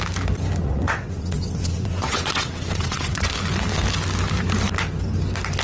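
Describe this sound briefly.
Blocks of gym chalk crushed and crumbled between bare hands: continuous dry crunching and crackling as chunks break and grind into powder.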